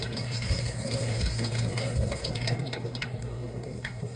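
Catfish strips deep-frying in about an inch of hot vegetable oil in a deep pot: a steady sizzle with scattered pops and crackles, over a low steady hum.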